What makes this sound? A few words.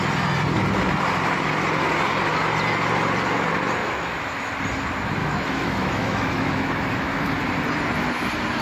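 traffic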